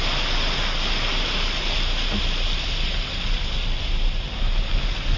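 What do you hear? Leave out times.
Muddy floodwater rushing across flooded farmland: a loud, steady rush of flowing water.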